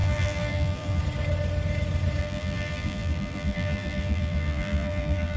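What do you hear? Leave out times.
Union Pacific diesel locomotive running by with a steady low rumble and an even engine drone.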